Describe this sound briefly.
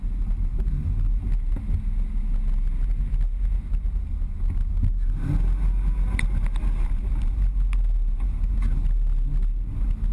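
Ford Bronco's engine running on an off-road trail, a steady deep low rumble.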